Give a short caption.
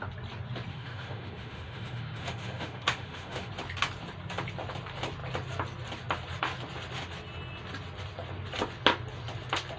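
A washcloth being rubbed with soap in a shallow plastic basin of water by foot: small splashes, wet rubbing and scattered knocks over a faint low hum.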